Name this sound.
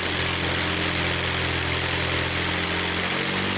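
aircraft engine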